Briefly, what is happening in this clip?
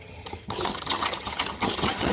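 Plastic courier mailer bag crinkling and rustling as it is handled and pulled open.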